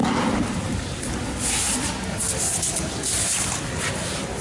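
A body hitting a tatami mat in a breakfall with one loud slap shortly after the start, followed by feet shuffling and cloth rustling on the mat.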